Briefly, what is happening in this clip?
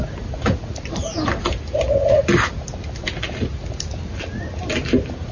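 A dove cooing faintly.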